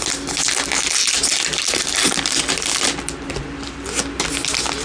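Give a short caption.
Wrappers of 2018 Topps Heritage High Number baseball card packs being handled and torn open. They crinkle and tear in irregular bursts.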